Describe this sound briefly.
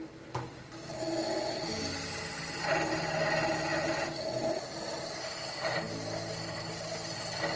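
An abrasive stone grinding the rim of a pot spinning on a turning machine under a water drip.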